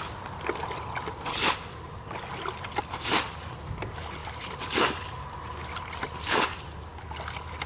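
A plastic bucket bailing muddy pond water: a splash of water scooped and flung out about every second and a half, five times in a steady rhythm, as the pond is emptied to get at the fish.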